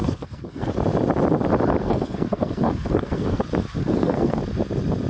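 Wind buffeting the microphone: a loud, irregular rumble that swells about half a second in.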